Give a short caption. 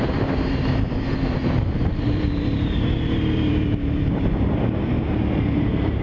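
Motorcycle engine under way at speed, its pitch rising and falling with throttle and gear changes through the curves, over a steady rush of wind on the on-board microphone.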